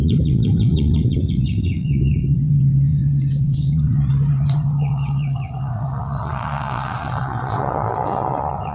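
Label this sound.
bird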